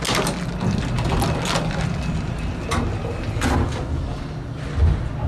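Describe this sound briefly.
1972 Otis traction elevator.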